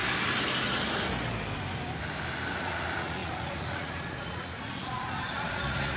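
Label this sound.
siren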